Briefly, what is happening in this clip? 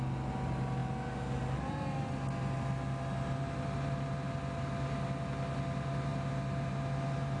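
John Deere 8130 tractor's six-cylinder diesel engine running steadily at idle.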